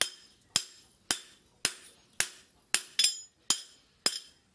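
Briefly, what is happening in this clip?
Hand hammer striking a steel axe head held in tongs on a steel post anvil.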